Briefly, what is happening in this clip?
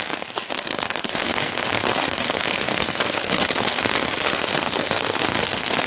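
Steady rain falling on a nylon tent fly and tarp.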